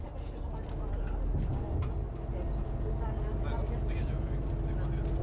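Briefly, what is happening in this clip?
Coach bus under way, heard from inside the passenger cabin.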